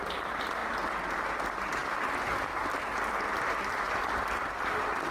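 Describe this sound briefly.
Applause from a crowd of about a hundred people: many hands clapping in a dense, steady patter with no let-up.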